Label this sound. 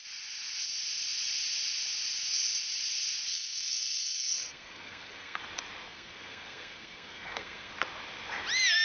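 air blower, grinder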